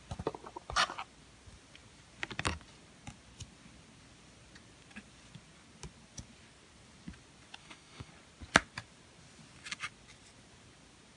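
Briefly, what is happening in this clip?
Tarot cards being flipped and slid over one another.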